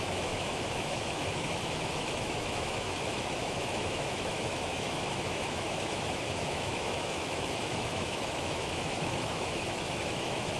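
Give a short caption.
Small woodland waterfall: water cascading steadily over a rocky streambed.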